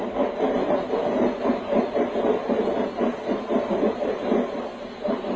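Continuous rattling rumble of moving vehicles on the road, fluttering rapidly without letting up.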